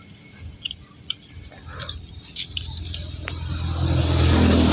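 A motor vehicle's engine hum swelling steadily louder toward the end, with scattered small clicks earlier on.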